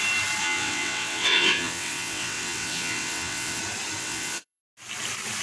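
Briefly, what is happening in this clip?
Mince and onion filling sizzling steadily in an aluminium pan.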